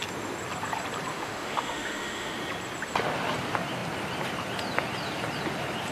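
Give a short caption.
Water sloshing and splashing around a man wading chest-deep in a pond while he works a fishing net, over a steady outdoor hiss, with a few sharp clicks.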